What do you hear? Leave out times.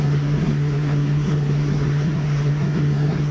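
Steady cabin noise inside a Boeing 787-8 airliner taxiing, with an even low hum and rumble that holds constant throughout.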